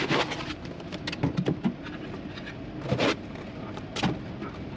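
Unpacking and handling noises: a metal-cased power inverter being pulled out of its white foam packing end caps and turned over by hand, giving a series of short scrapes and knocks, the loudest about three seconds in.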